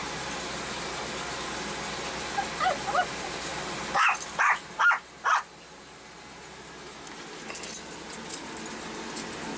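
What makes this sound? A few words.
dog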